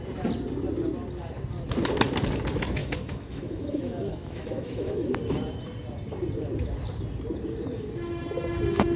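Domestic pigeons cooing repeatedly, with a quick flurry of wingbeats about one and a half seconds in.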